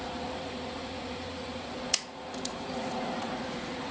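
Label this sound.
welder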